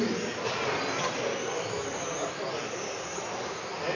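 Radio-controlled racing cars running laps on a track, their high-pitched motor whine rising and falling as they speed up, brake and pass.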